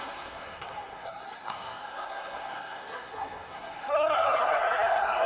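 A basketball being dribbled on an indoor court, faint knocks echoing in a large hall. From about four seconds in, louder voices call out over it.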